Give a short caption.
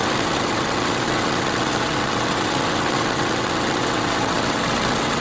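Harbor Freight air compressor pump running steadily with a fast, even beat, pumping a tank up to about 80 psi.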